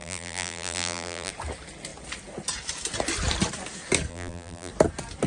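A spade scraping and scooping through wet sludge and shallow water at the bottom of a drained pond, with irregular knocks and wet slaps; the two sharpest knocks come near the end.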